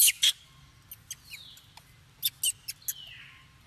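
Sharp, high-pitched animal squeaks and chirps: a quick cluster near the start and a few more through the middle, some falling in pitch, with a brief wavering call near the end.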